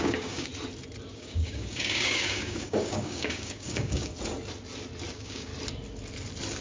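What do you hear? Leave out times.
Ripe palmyra palm fruit rubbed by hand against a woven basket to press out its pulp.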